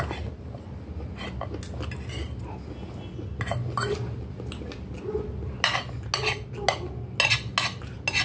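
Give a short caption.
Metal spoon and fork clinking and scraping against a glass plate while food is scooped up. The sharp clinks come now and then.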